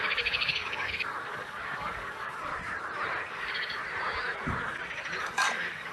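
A chorus of frogs calling, with rapid rattling trills about a second long, three times, over a constant chatter of calls. About five seconds in, one sharp clink as a metal camping mug is set down on a rock.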